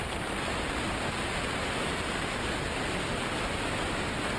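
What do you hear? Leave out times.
Loud, steady rush of wind over the camera's microphone on a hang glider in flight, an even noise with no let-up.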